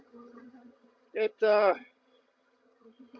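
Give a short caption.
Honeybees humming steadily around opened hives, stirred up by the inspection.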